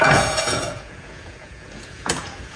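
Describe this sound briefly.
Kitchen handling sounds: a string of short knocks and clicks.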